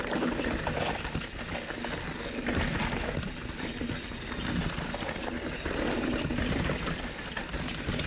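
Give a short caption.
Canyon Torque full-suspension mountain bike riding downhill on a rough dirt trail: tyres rolling and crunching over dirt and stones, with frequent knocks and rattles from the bike over bumps.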